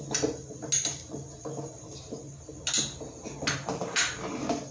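A handful of short, sharp clicks and light knocks of a metal spoon against bowls and a steel cooking pot, spaced irregularly, over a faint steady low hum.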